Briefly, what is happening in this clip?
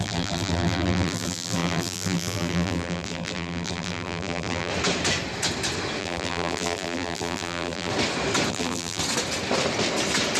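A diesel locomotive hauling a passenger train passes close by at speed.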